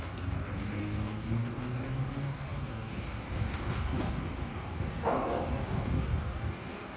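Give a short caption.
City street traffic: car engines running and passing on a boulevard.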